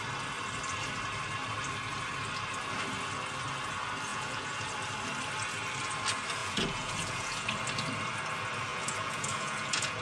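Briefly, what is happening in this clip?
Kitchen tap running steadily, splashing over a stainless steel sprouter of popcorn shoots into a stainless steel sink as the shoots are watered.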